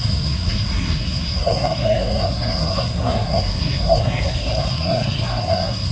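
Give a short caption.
Meadow ambience.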